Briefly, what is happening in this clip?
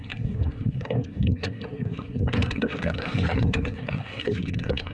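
Water slapping and lapping against the hull of a small outrigger boat, with wind buffeting the microphone and irregular knocks throughout.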